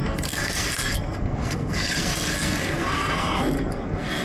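Penn Fierce III spinning reel being cranked to bring in a hooked fish, its gears running steadily with small clicks.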